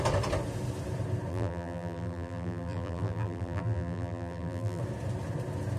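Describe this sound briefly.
Chicken, onion and egg fried rice being stir-fried in a pan: a spatula scraping and clicking against the metal over a steady sizzle and hum.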